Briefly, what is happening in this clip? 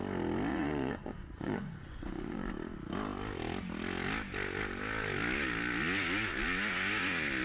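Yamaha YZ250F's 250 cc four-stroke single-cylinder engine revving hard and dropping back over and over as the motocross bike is ridden around a dirt track. The pitch climbs through each gear and falls as the throttle is shut.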